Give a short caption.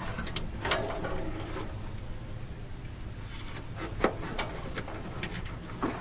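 Irregular rustling, knocks and clicks of hands working, likely wire bundles being handled and pushed through under the truck's dash, over a steady high-pitched whine.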